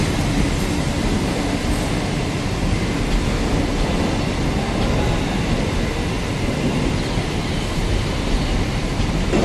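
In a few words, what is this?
train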